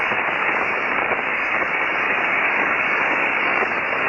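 Steady hiss of shortwave band noise from a Kenwood TS-480 transceiver's speaker, tuned to an upper-sideband voice channel on 20 metres, with no readable voice. The hiss is cut off sharply above the receiver's narrow voice filter, so it sounds muffled and thin.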